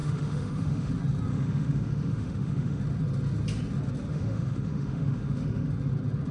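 Soundtrack of a Space Shuttle Discovery launch film played back on exhibit speakers: the steady low rumble of the shuttle's rocket engines and boosters during ascent. A brief tick sounds about three and a half seconds in.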